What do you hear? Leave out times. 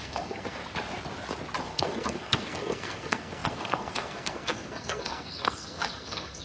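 A horse moving in a shallow creek with a stony bed: irregular knocks of its hooves on the stones, mixed with small splashes.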